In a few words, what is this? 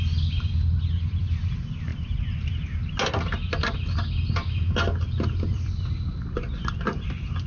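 pliers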